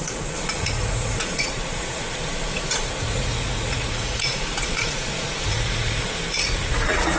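Shrimp and broccoli sizzling in a hot frying pan over high heat as a brown stir-fry sauce is scraped in, with a metal spoon clicking against a small ceramic bowl. A few louder bursts of sound come near the end.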